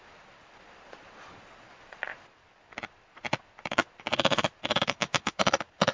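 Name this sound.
metal file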